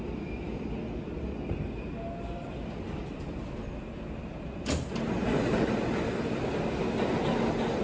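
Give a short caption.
R160B Siemens subway train running on the rails, a steady rumble.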